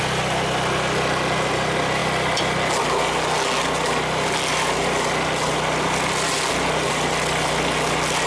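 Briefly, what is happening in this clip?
Power King stump grinder running while grinding an ash stump.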